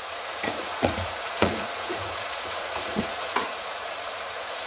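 Pigeon peas, brinjal and potato sizzling steadily in oil in a pressure cooker pan on the stove, with a few light, sharp utensil knocks.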